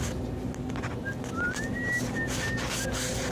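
A high, thin whistle that glides upward about halfway through, is held briefly, then breaks into a few short notes, over a steady low hum, with a few sharp clicks.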